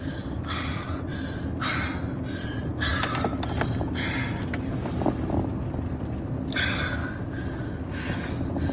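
A woman's quick, heavy breathing and gasps, about two breaths a second, with the strongest gasp about six and a half seconds in, over the low steady rumble of a moving car's cabin.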